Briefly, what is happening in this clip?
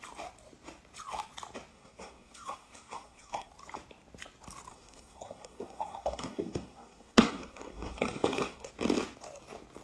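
Close-up biting and chewing of ice chunks coated in buckwheat powder: irregular cracking crunches as the ice breaks between the teeth.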